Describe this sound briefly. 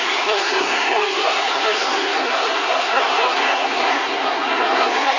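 Honda RC213V MotoGP bike's 1000cc V4 engine running in the pit garage at a steady high idle.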